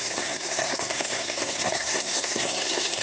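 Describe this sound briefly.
Cut okra pieces frying in hot oil inside a stainless steel electric kettle: a steady sizzle.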